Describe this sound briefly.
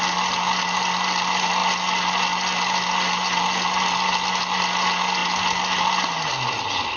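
Electric blender running steadily, blending pomegranate juice.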